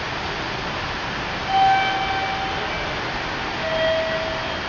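Steady rushing noise in a subway station, with two short pitched tones about two seconds apart, the second lower than the first.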